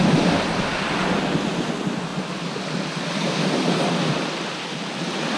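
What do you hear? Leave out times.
Sea waves breaking and washing up a shingle beach, the surf swelling and easing in slow surges.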